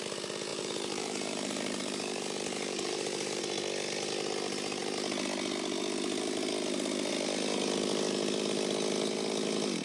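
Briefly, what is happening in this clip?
Stihl 034 AV two-stroke chainsaw cutting through a log, its engine note sagging and swinging under load.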